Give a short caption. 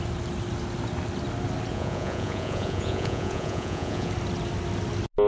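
Water splashing and lapping around a small electric RC scale speed boat running slowly, with a faint steady motor whine.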